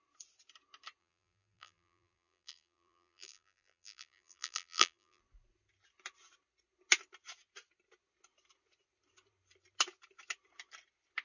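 Small clicks and crinkles of a stiff plastic insert being worked off the tracks of a diecast metal model, irregular, with a few sharper clicks about four and a half, seven and ten seconds in.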